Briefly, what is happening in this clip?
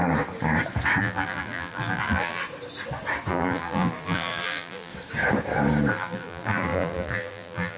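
Two dogs play-fighting: throaty growls in short bursts.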